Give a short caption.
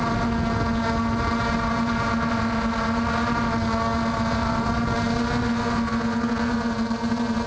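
MJX Bugs 3 quadcopter's brushless motors and propellers buzzing steadily in flight, heard close up through the onboard camera's microphone.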